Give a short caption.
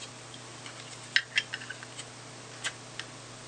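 Hard plastic toy parts clicking and tapping together as the posts and platforms of a miniature cat climbing frame are pushed onto their pegs: scattered sharp clicks.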